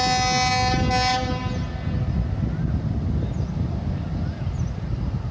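Diesel locomotive's horn sounding one long blast of about a second and a half, then the low rumble of the approaching train.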